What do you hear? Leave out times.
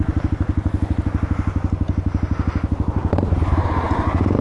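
Honda Grom (MSX125) air-cooled 125cc single-cylinder four-stroke engine being ridden over a rough dirt track. It revs up and drops back again and again as the throttle is worked, with occasional knocks and clatter from the bike over the bumps.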